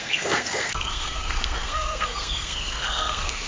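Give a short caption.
Forest ambience with birds calling and scattered clicks and knocks over a low rumble.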